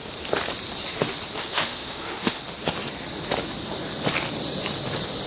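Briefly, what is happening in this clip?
A steady, high-pitched chorus of insects buzzing in the forest.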